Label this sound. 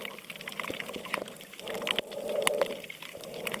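water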